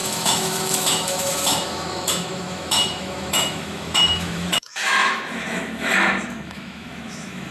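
A hammer striking steel in repeated, evenly spaced blows, a little under two a second, each with a short metallic ring. The sound cuts out briefly about halfway through, and the blows come quicker near the end.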